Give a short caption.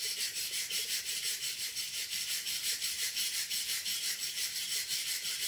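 MIG welding arc on aluminium, the wire fed through the standard torch rather than a spool gun: a steady hiss with a fast, even crackle.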